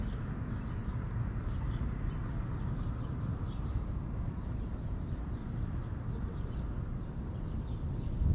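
Downtown street ambience: a steady rumble of city traffic, with short high chirps repeating about once a second and a brief louder thump near the end.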